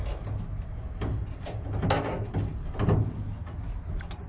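A steel spanner clinking and scraping on bolts and the sheet-steel body of a Bizon combine harvester as the sieves are unbolted. It makes short irregular knocks with a couple of longer metallic rasps.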